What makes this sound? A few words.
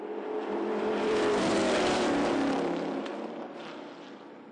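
race car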